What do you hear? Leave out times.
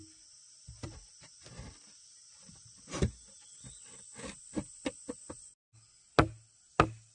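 Rough wooden planks knocking and scraping as they are fitted into a frame.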